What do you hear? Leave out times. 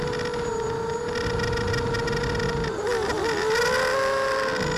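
Electric motors and propellers of an ImmersionRC Vortex FPV racing quadcopter whining steadily in flight, the pitch wavering up and down with the throttle.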